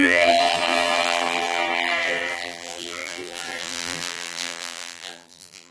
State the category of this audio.
Sound effects > Human sounds and actions